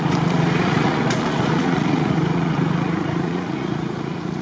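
A small engine running steadily in the background, easing off slightly near the end.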